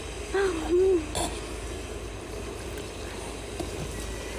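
A short hum from a voice about half a second in, then a single sharp clink of a kitchen utensil, followed by a faint steady hiss.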